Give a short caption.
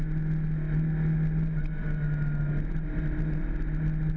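Suzuki GSX-R600's inline-four engine running at cruising revs under a steady rush of wind.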